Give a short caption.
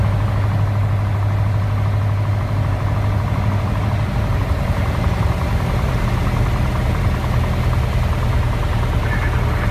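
Light single-engine airplane's engine and propeller droning steadily, heard from inside the cockpit on the landing approach.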